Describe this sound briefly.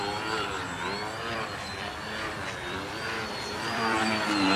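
Electric motor and propeller of a Crack Yak foam 3D RC plane whining in a hover.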